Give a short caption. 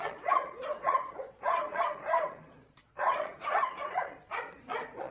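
A dog barking and yipping in rapid, excited strings of short calls, with a few brief pauses.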